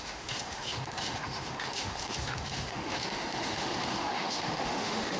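A Jeep Wrangler driving past close by, its tyre and engine noise building to a peak about three-quarters of the way through, with scattered sharp clicks throughout.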